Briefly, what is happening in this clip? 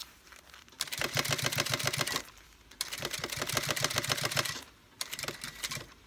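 Industrial single-needle sewing machine topstitching through leather in two short runs.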